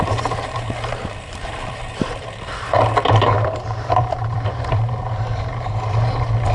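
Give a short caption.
Cyclocross bike ridden over a bumpy grass course, picked up by a camera mounted on the rider or bike.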